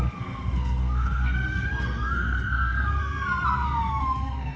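Police car sirens wailing: two or more overlapping tones that rise and fall slowly, over a low steady rumble.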